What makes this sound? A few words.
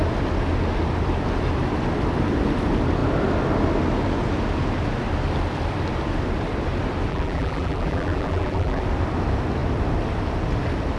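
jet airliner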